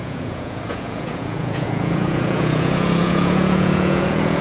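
A motor vehicle engine running close by in street traffic, its hum growing louder through the middle and easing off near the end.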